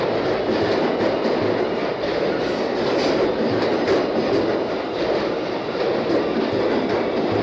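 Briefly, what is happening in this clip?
New York City subway train running alongside the platform: a loud, steady rumble of steel wheels on rails with rapid clacking over the rail joints.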